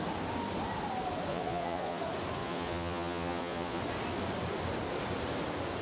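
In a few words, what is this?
waterfall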